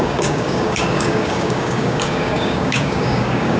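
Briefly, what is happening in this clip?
A person chewing and smacking while eating rice and fried mutton by hand.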